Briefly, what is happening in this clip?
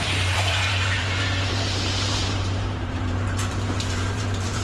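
A heavy machine running with a steady low hum.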